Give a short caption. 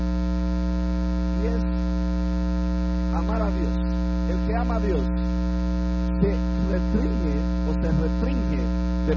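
Steady electrical mains hum from the sound system's feed, a low buzz made of many evenly spaced constant tones that covers the whole stretch and leaves a man's voice only faintly audible beneath it.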